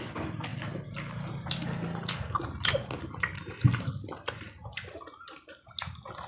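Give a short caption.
Close-up eating sounds: chewing and biting into chunks of stewed carrot, corn and shellfish.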